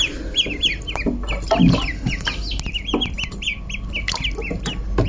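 A brood of six-day-old ducklings peeping without a break, many short falling peeps overlapping, with a few soft taps among them.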